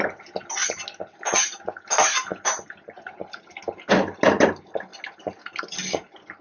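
Fried onions being tipped from a metal oil pan into a pot of boiling sambar: irregular scrapes and knocks of metal on the pan over the bubbling liquid.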